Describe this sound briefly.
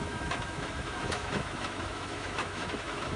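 Tractor working under load, pulling a four-bottom mouldboard plough through stubble: a steady engine hum under the crunch of soil and straw being turned, with many small clicks and knocks from the plough and hitch.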